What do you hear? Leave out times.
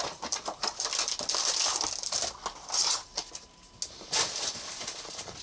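A few light clicks and taps.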